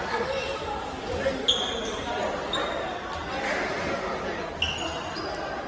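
Voices and footfalls of many young players echo through a large gym hall. Three short high squeaks of shoes on the court floor come about two, three and five seconds in.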